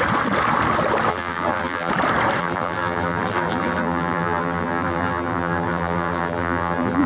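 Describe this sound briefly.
River water running steadily.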